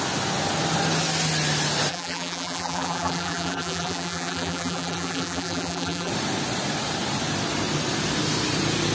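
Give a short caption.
Steady hiss of heavy rain mixed with road traffic on a wet road.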